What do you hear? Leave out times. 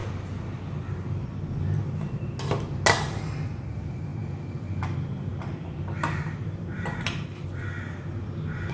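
A metal spoon clinks against stainless-steel lunch-box bowls, and containers knock on the counter as food is served, in scattered sharp taps.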